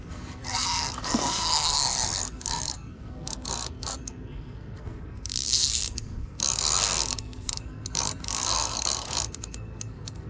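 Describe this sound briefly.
Spinning reel being cranked in short spurts.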